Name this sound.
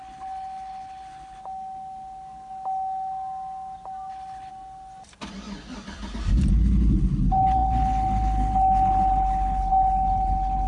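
car engine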